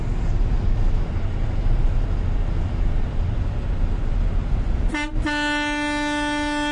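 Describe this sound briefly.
Engine and road noise of an intercity bus on the move, heard inside the cab.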